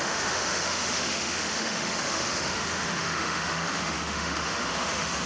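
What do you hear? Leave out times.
Diesel engines of heavy Mitsubishi Fuso and Hino 500 self-loader trucks carrying excavators as they drive past, running steadily under load amid other road traffic.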